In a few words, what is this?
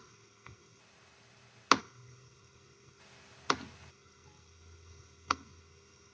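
computer mouse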